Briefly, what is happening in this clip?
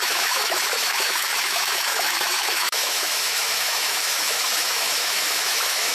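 A forest stream flowing steadily over gravel, with a constant high-pitched whine above it. Several sharp snaps as bamboo shoot husks are peeled.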